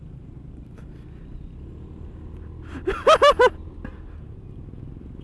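Steady low rumble of a motor scooter riding over a rough road, engine and road noise together. About three seconds in, a person's voice breaks in with three quick, loud cries.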